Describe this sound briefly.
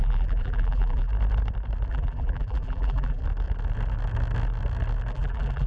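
Minibike's small engine running steadily under way, heard close from a camera strapped to the bike.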